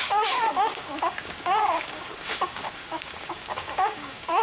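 Young Doberman puppies whining and squeaking in short, high, wavering calls, about two a second.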